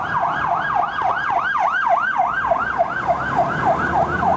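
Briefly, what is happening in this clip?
Emergency vehicle siren passing through heavy traffic.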